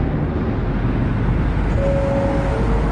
Soundscapes > Urban
NESS MYBLOCK2812
Needed a place to upload this so it wouldn't save directly to the lab computers. Collection of key sounds in my neighborhood I recorded across a four-day span.
field-recording, neighborhood, outdoors